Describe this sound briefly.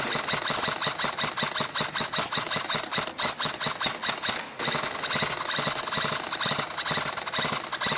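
Airsoft guns firing on full auto.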